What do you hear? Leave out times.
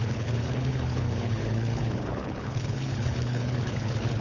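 Quadcopter drone's motors and propellers humming steadily in flight.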